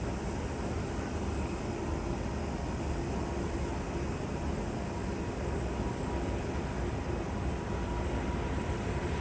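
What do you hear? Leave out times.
Airliner jet engines.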